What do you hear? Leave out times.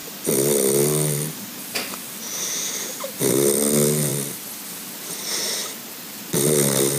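Weimaraner puppy snoring in its sleep.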